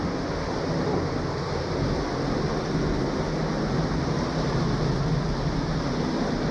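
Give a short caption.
Underground waterfall pouring down a limestone cave passage.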